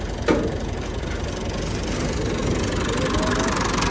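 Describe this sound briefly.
Sharp metal knocks of a khurpa (hand hoe) striking the underside of a wheat thresher to knock out old stuck chaff, about seven spread-out strikes.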